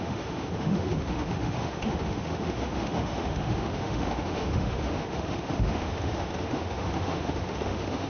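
Steady rain falling: an even hiss with faint scattered drop ticks, and a single low thump about five and a half seconds in.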